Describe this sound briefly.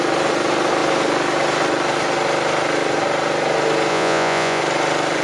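Semi-automatic brick-making machinery running: a steady machine drone from the mixer and conveyor drive.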